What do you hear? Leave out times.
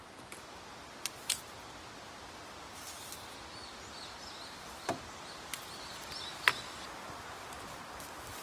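Small hand broom sweeping a wooden deck: scattered sharp taps and clicks as it knocks against the boards.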